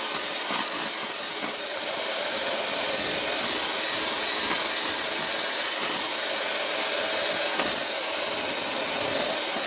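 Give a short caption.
Electric hand mixer running, its beaters whirring through thick cake batter as mashed squash is beaten in.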